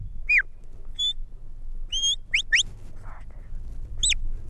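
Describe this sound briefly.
A handler's sheepdog whistle giving commands to a working border collie: a string of short whistle notes, some rising, some falling and some flat.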